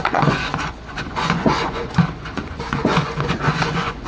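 Rustling and scraping of a rolled-up butyl sound-deadening sheet as it is pushed by hand through the woofer opening of a KEF Q100 speaker cabinet. It is a run of soft, irregular scratches and crinkles.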